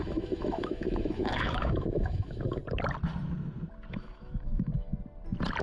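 Seawater sloshing, gurgling and splashing around an action camera as it moves at and just below the surface, with sharper splashes about one and a half seconds in, at about three seconds, and near the end.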